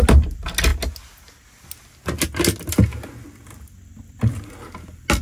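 Wooden cabin locker doors being opened and shut by hand, with the clicks of their push-button latches and the knocks of the doors closing, in several quick groups.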